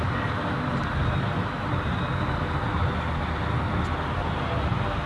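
Steady low background rumble and hiss with no distinct events.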